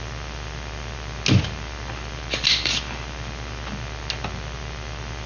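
Edsyn Soldapullt DS-017 spring-loaded desoldering pump firing on a solder joint: a sharp snap of the plunger about a second in, a louder cluster of clicks about a second later, then two faint ticks.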